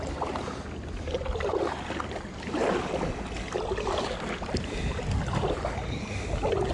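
Kayak paddle strokes dipping and pulling through calm river water, a watery swish with each stroke a little more than a second apart, over a steady low rumble of wind on the microphone.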